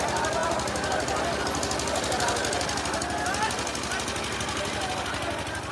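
Fast, unbroken drum rolls, several strokes a second, with many voices of a crowd shouting over them.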